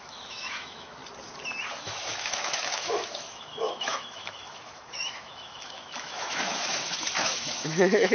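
A golden retriever and a yellow Labrador swimming in a pool, paddling and splashing the water. A brief voice rises near the end.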